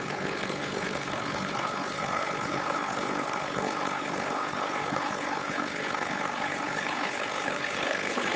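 Wolf Ultimate 10.8 V cordless impact driver hammering a 4-inch screw into timber under heavy load, with no pilot hole drilled. Its rapid impacts merge into a steady pitched buzz that holds at an even level.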